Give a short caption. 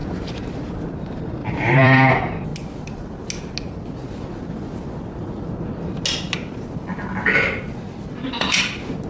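Sheep bleating.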